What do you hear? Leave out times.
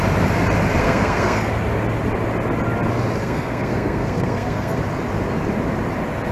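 Road traffic heard from a moving bicycle on a city street.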